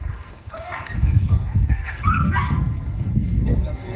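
Hunting dogs barking and yelping, a few short calls over a low rumble.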